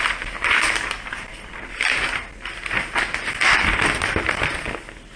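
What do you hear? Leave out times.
Newsprint rustling and crackling as a newspaper's large pages are turned and folded by hand, in several bursts.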